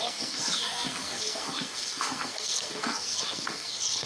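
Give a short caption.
A horse's hoofbeats in a canter on sand arena footing, with voices talking in the background.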